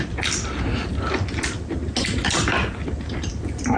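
Utensils on tableware: a few scattered light clicks and taps of chopsticks and a spoon against ceramic bowls.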